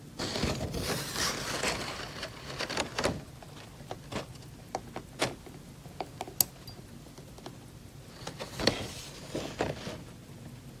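Soft rustling of fingers handling a 1950s Gallet chronograph, with a scatter of sharp small clicks as the pushers of its Landeron 149 chronograph movement are pressed to start the chronograph hand.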